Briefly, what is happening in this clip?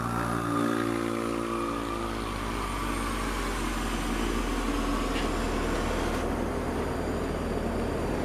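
Diesel engine of a loaded rigid truck labouring up a steep grade as it passes.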